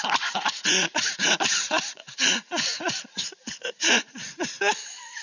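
A man laughing hard close to the microphone, in quick repeated bursts that rise and fall in pitch.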